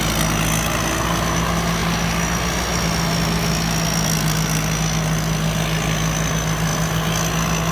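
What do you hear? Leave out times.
Rice combine harvester's engine running steadily while the machine cuts and threshes standing rice.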